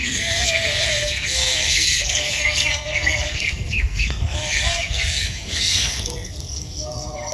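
Many birds chirping and calling at once in a dense, busy chorus, with short repeated calls standing out near the end.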